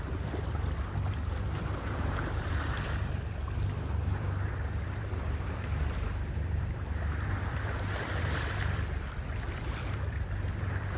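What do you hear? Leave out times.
Motor boat under way: a steady low engine drone, with water rushing past the hull in swells and wind on the microphone.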